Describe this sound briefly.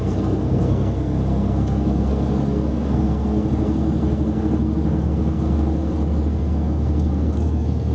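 Tour bus engine heard from inside the cabin, running steadily under load as the bus climbs a steep mountain road, its pitch shifting slightly a few times.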